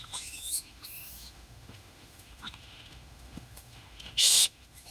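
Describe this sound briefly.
A troop of gray langurs feeding on fruit on dry ground: scattered rustling and small clicks with faint high squeaks.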